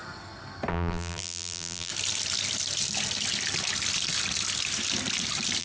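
A knock, then a kitchen mixer tap running full into a sink from about one and a half seconds in, the stream splashing over hands being rinsed under it. It stops abruptly at the end.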